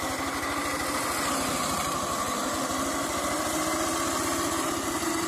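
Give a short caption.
Engine of a two-wheel hand tractor converted into a mower, running steadily under load, its pitch sagging and recovering slightly as it works through brush.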